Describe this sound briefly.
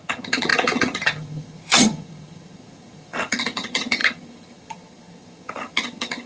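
Quick runs of light clicking and tapping as a wooden stick rattles in a small food-colouring bottle and against the plastic bottle's neck, in three bursts.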